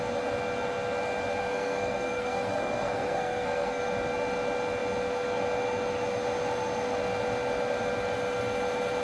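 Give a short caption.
Small electric blower running steadily: a constant motor hum and whine over a rush of air, feeding air into a bucket of glowing charcoal briquettes.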